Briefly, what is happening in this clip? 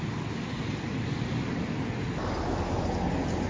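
Steady low rumble of motor traffic.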